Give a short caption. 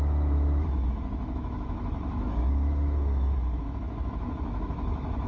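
Several sport motorcycles running and revving in slow traffic, the engine note rising and falling several times over a heavy low rumble from the bike carrying the camera.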